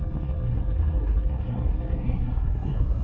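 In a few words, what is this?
train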